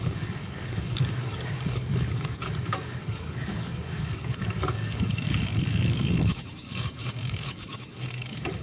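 Cyclocross bike ridden hard over a rough course: wind on the microphone and the chain and frame rattling over bumps, with a run of heavier jolts about six to eight seconds in.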